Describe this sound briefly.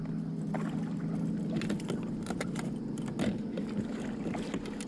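A hooked bowfin being brought to the net beside a kayak: scattered clicks and knocks of rod and net handling, and the fish splashing at the surface.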